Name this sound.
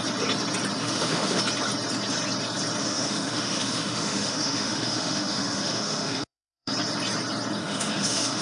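background noise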